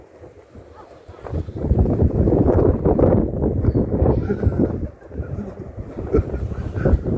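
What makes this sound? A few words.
wind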